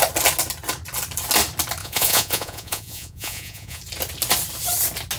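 Clear plastic packaging sleeve crinkling and crackling as a planner dashboard is slid out of it, with a sharp crackle about one and a half seconds in and quieter handling near the end.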